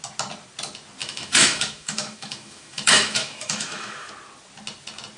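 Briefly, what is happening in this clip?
Scattered sharp clicks and small knocks from handling hand tools and copper wire: needle-nose pliers bending wire ends and the wires being fitted to a wall receptacle's terminal screws, with rustling in between.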